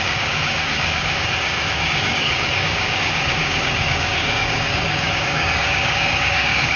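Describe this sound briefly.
Bottle belt conveyor running: its drive motor and belt make a steady mechanical running noise.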